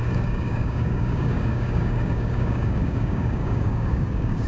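Yamaha YZF R6 inline-four engine running steadily at a constant cruising speed, heard with wind and road noise while riding. No revving or gear changes.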